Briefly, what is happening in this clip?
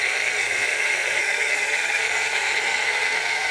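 Radio-controlled scale-model wheel loader's electric motors whirring as it drives and turns, a whine rising and falling with its movement, and a steady low hum that switches on and off several times.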